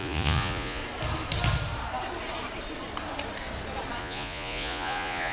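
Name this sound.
ball bounce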